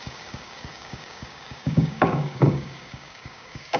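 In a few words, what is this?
frying pan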